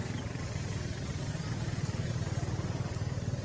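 An engine running steadily at idle, a low drone with a fast, even pulse.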